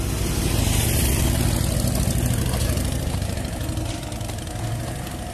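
A motor vehicle passes close by on the street. Its engine hum and a hiss grow to a peak about a second in, then fade over the following seconds.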